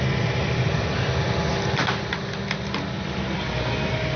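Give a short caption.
Diesel engine of heavy demolition equipment running.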